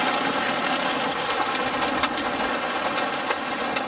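Heavy rain drumming steadily on a vehicle's roof and glass, heard from inside the cab, with a few sharp ticks of small, dime-size hailstones striking the vehicle near the end.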